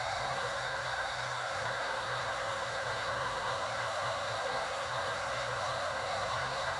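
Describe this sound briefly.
WLtoys V262 quadcopter's electric motors and propellers whining loud and steady, heard close up from the craft itself, the pitch wavering up and down as the throttle changes.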